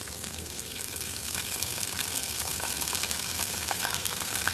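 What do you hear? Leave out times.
Battered firm-tofu karaage deep-frying in a pot of oil: a steady sizzle full of small crackles and pops as water boils out of the tofu.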